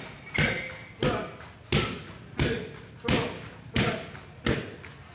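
Kickboxer's kicks and punches landing on a trainer's Thai pads: a sharp smack about every two-thirds of a second, ten in a steady rhythm, each with a short echo.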